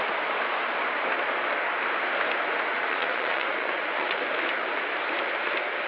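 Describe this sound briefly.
Steady rushing rumble of O scale model trains rolling on the layout's three-rail track, with a few faint clicks.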